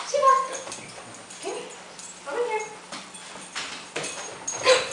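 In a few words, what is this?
dog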